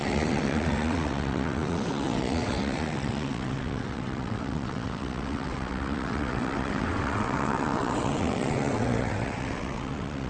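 Volgabus 4298.G4 city bus heard from inside the cabin while under way: steady engine hum and road noise, with a whine that swells and fades about two-thirds of the way through.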